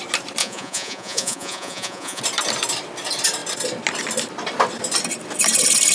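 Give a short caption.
Clicks, taps and rubbing of metal and carbon bike parts and tools being handled while components are fitted to a carbon road bike frame.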